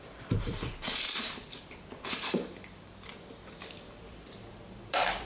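A person eating fried instant noodles with chopsticks: several short slurping and chewing sounds, the loudest about a second in.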